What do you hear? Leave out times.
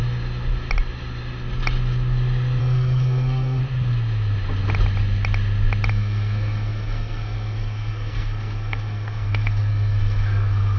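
Honda Civic's engine droning steadily from inside a stripped-out cabin.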